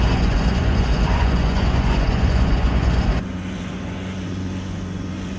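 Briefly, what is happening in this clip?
Steady engine hum from bushfire firefighting footage, changing abruptly several times as the shots cut.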